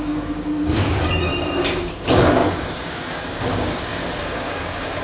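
1985 Hopmann elevator reaching its floor: a steady hum stops about half a second in, and a brief high whine follows. Then, about two seconds in, the car's automatic doors start to open with a loud clunk and slide open.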